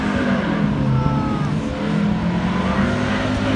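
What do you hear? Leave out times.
Classic sports car's engine under hard acceleration on a hill-climb course, its pitch rising and falling through the gears and growing louder as the car approaches.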